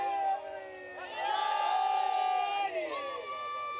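A man's amplified voice chanting long, drawn-out notes in the sung style of a zakir's majlis recitation, each note held steady for a second or more, with glides between them.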